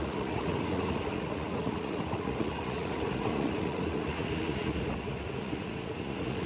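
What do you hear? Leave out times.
Passenger train running, heard from inside a carriage with open windows: a steady rumble of the wheels on the rails and the carriage in motion.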